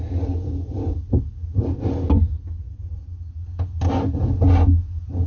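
Handling noise: the camera rubbing and bumping against hoses and fittings as it is worked in close around the driveshaft. There are irregular scrapes and a few sharp knocks, the loudest about two seconds in.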